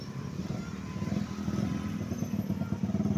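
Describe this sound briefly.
Motor scooters passing in a stream of traffic, their small engines running.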